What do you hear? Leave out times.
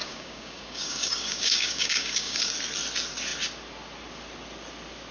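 Wooden spoon scraping and stirring granulated sugar in a small ceramic cup.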